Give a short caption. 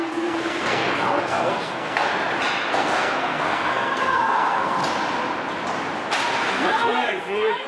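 Ice hockey play in an echoing indoor rink: repeated thuds and slams of pucks, sticks and players hitting the boards and glass.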